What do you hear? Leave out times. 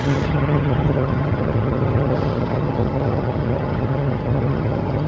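Passenger train coaches rolling past on the rails, a steady rumble of wheels on track.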